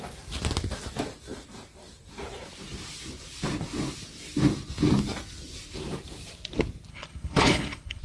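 Cloth rubbing and rustling over a tractor's painted bonnet, with scattered soft knocks, then two sharp thumps about a second apart near the end.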